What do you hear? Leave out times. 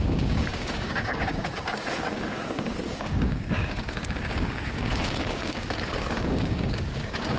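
Mountain bike running fast down a rough dirt downhill trail: a steady rush of tyre and wind noise with a low rumble, broken by frequent sharp knocks and rattles from the bike over stones and roots.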